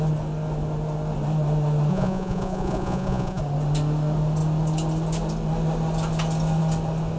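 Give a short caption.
Race car engine heard from inside the cockpit under race conditions.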